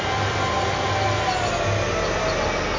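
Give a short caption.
Large mining haul trucks running, a steady engine note with a high whine over it.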